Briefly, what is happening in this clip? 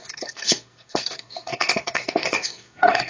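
Cast-iron and steel parts of a Foley Model 61 saw filer being handled and fitted together.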